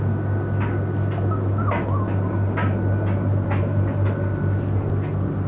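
Four-week-old Border Collie puppies giving short, high squeaks and yips, about one or two a second, over a steady low electrical hum.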